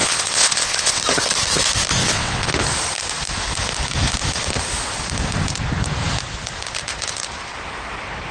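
Firework crackling: a rapid run of sharp crackles and pops, densest at the start, thinning out and stopping about three-quarters of the way through.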